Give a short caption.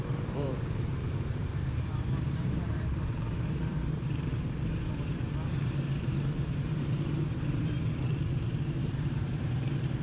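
Steady road traffic noise: a constant low rumble of vehicles on the street.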